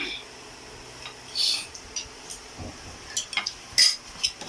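Spoons and forks clinking and scraping against plates and bowls while people eat, in scattered short strokes, the loudest about halfway through and again about four seconds in.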